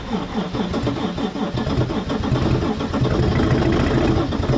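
Mercedes E320 CDI's OM648 inline-six turbo diesel cranking on a hard cold start at about −30 degrees, then picking up and running unevenly, louder from about three seconds in. The owner puts the hard starting down to bad fuel injectors, since the glow plugs are new.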